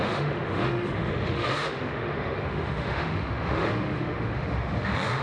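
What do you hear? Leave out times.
Monster truck's supercharged V8 engine running loud and revving in repeated bursts as the truck drives around the arena floor.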